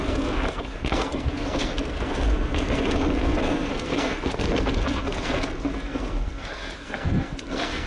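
Mountain bike descending a dry dirt singletrack: tyres rolling and scrubbing over loose dirt, with the chain and frame rattling and knocking over bumps, and a steady hum in the middle.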